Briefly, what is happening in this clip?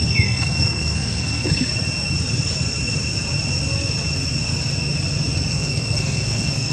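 Outdoor ambience: a steady high insect drone over a low rumble.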